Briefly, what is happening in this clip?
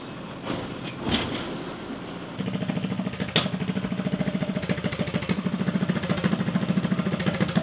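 Concrete mixer truck's diesel engine running close by, with several sharp air-brake hisses.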